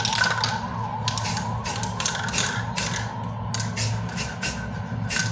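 Aerosol spray-paint can hissing in a rapid series of short bursts, most under half a second, as paint is sprayed on in quick strokes.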